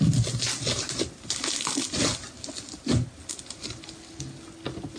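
Slime with foam mixed in being squeezed and pulled apart by hand, giving irregular crackling and squelching, loudest at the very start.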